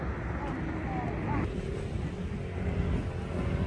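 Steady low outdoor background rumble with faint voices talking in the background during the first half.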